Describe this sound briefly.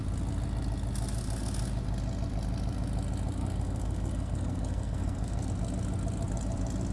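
Pontiac 350 V8 idling steadily on a fresh set of spark plugs, running evenly with no misfire.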